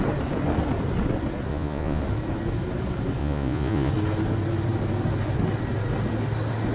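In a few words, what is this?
vehicle engine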